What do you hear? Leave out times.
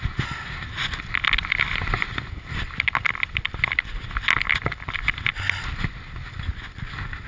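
Mountain bike ridden down a rough, rocky dirt trail. Its tyres rumble over dirt and stones, and irregular sharp clicks and clatters come from the bike's chain and frame as it hits bumps and rocks.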